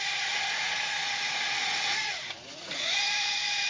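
Handheld electric pruning saw running with a steady high whine. Just past halfway its motor slows and drops in level for about half a second, then speeds back up.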